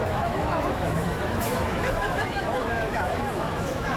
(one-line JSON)
{"title": "amsterdam, lijnbaansgracht, german soccer fans", "date": "2010-07-07 10:18:00", "description": "a party of german soccer fans after the quarter final win over argentinia at the wm 2010\ninternational city scapes - social ambiences and topographic field recordings", "latitude": "52.36", "longitude": "4.88", "altitude": "-1", "timezone": "Europe/Amsterdam"}